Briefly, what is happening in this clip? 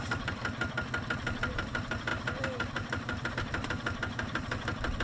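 Kubota walking tractor's single-cylinder diesel engine running steadily, with a fast, even knocking beat, while the tractor is bogged in mud.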